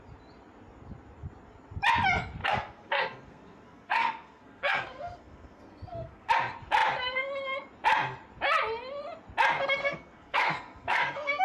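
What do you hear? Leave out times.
Puppy barking.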